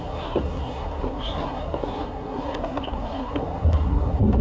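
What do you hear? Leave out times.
Light clicks and knocks from a stunt scooter being handled over a low steady rumble.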